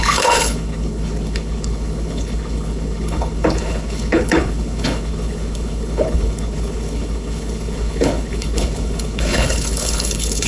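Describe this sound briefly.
Kitchen sounds at the stove: scattered clinks and knocks of pots and utensils over a steady low hum.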